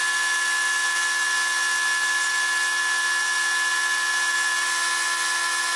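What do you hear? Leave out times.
Sandblasting cabinet's blast gun running: a steady hiss of compressed air and abrasive with a high, steady whine, stripping rust from an old hewing axe head.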